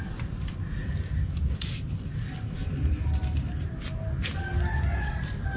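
A rooster crowing faintly, starting about halfway through, over a steady low rumble. A few sharp metal clicks come from pliers working the spring of a motorcycle side stand.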